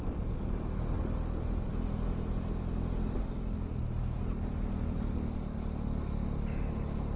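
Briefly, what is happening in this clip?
Bajaj Dominar 400's single-cylinder engine running steadily while riding, heard with the rush of wind and road noise.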